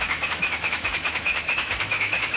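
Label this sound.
cocktail shaker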